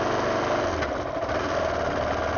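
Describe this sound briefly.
Honda XR600's single-cylinder four-stroke engine idling steadily.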